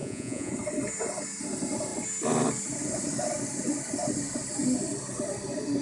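Ultimaker 2 3D printer running a print: its stepper motors make shifting pitched tones as the print head moves, under a high hiss. About two seconds in there is a short, louder burst of motor noise.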